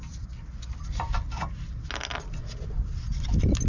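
Rear brake caliper being worked off its carrier and over the worn pads by hand: scattered light metallic clicks and scrapes, getting louder about three and a half seconds in.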